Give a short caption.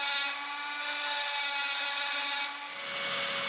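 Cordless drill boring into the cast metal arm of a 1920s Pathé-Baby projector: a steady motor whine with the bit grinding and squealing on the metal.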